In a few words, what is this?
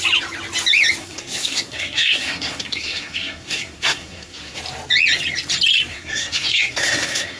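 parakeet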